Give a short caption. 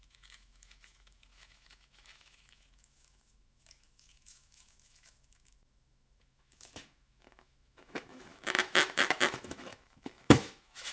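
Hands squeezing and rubbing filled rubber balloons, giving rubbery crinkles, squeaks and a few sharp snaps.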